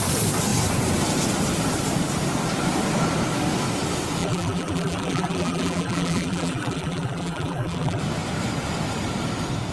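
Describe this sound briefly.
LNER A3 Pacific steam locomotive Flying Scotsman drawing into the station with its train, growing louder as it nears.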